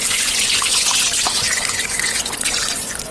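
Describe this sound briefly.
Water running from a garden hose and splashing and dripping over a gutted whole fish as it is rinsed. The flow is faint.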